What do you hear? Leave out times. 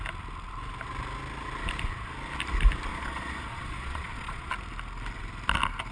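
Motocross bike engine being ridden hard on a dirt track: the pitch rises and falls repeatedly as it revs and shifts, with sharp knocks from the rough track now and then.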